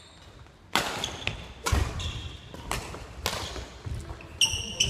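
Badminton doubles rally in a large gym hall: a run of sharp racket strikes on the shuttlecock, about one or two a second, starting about a second in. Near the end come high sneaker squeaks on the wooden floor.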